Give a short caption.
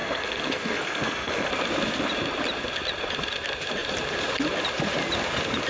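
Wild mustangs wallowing and rolling in a mud hole: wet mud sloshing and splashing irregularly under their bodies and hooves.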